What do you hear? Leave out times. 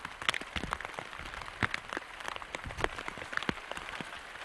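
Steady rain falling.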